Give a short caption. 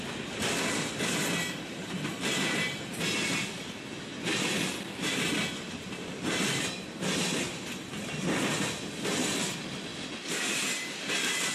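Freight train of covered hoppers and refrigerated boxcars rolling past.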